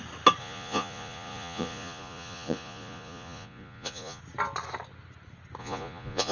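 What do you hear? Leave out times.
Metal spatula clinking and scraping in a wok as the cooked pea-and-carrot filling is scooped out and tipped into a steel bowl.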